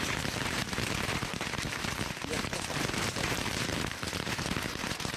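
Several firework tanks going off at once: a dense, unbroken crackle of many small rapid pops over a fizzing hiss.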